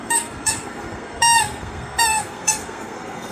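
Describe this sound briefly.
A puppy biting and chewing a squeaky toy, squeezing out a string of short squeaks at irregular intervals, a few held a little longer.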